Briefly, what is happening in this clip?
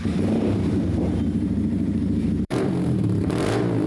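Motorcycle engine with a modified aftermarket exhaust running and being revved.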